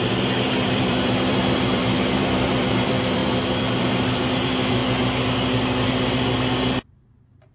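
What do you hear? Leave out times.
Ninja countertop blender running steadily on its low setting, churning heavy whipping cream and cold water until the butter separates.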